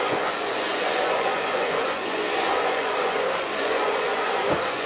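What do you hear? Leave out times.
Hand-held hair dryer blowing steadily as it dries a section of hair against a round brush.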